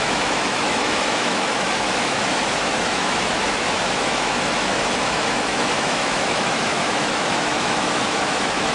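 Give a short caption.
Automatic rollover car wash gantry running over a car.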